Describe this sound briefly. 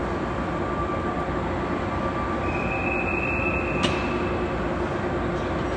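413 series electric train standing at the platform, its onboard equipment running with a steady hum.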